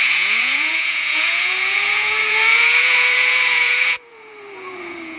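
A compressed-air blow gun hisses loudly at a hand-held fidget spinner and drives it up to speed, its whir rising steadily in pitch. The air cuts off suddenly about four seconds in, and the spinner's bearing keeps whirring, slowly dropping in pitch as it coasts.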